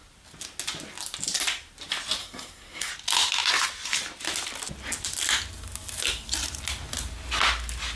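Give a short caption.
Tape being pulled off the roll and wrapped around a wooden joint, with plastic sheeting crinkling.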